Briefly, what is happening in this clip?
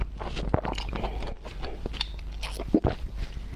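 Close-miked chewing of soft, fatty lamb offal: many quick wet smacks and clicks of the mouth.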